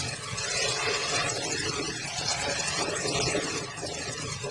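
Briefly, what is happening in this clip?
Steady, loud engine noise from heavy machinery, with a slow swirling, phasing sweep running through it.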